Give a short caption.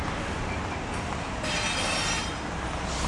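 A double-stack container freight train rolling past, with a few brief high-pitched squeals from the train. It gives way to road traffic, where a heavy road vehicle goes by with a deep engine drone.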